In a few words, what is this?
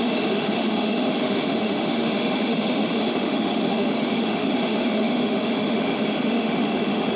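welding arc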